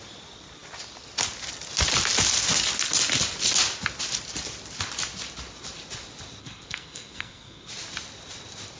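Rustling and crackling, densest for about two seconds from around one and a half seconds in, then thinning to scattered crackles.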